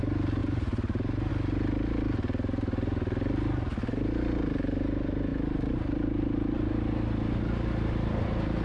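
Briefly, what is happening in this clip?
KTM 690 Enduro R's single-cylinder four-stroke engine running while the bike is ridden over a rough lane, revs rising and falling with the throttle.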